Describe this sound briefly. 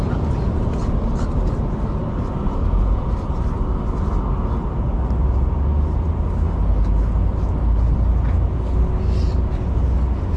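Steady low rumble of wind buffeting the microphone outdoors, with a few faint light ticks.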